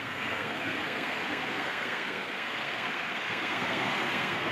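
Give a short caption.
Sea surf breaking and washing up a pebble beach.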